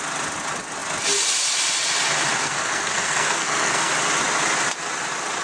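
Iveco tractor unit's diesel engine running, with a hiss of compressed air from about a second in until it cuts off about five seconds in, as the trailer's air-brake lines are disconnected.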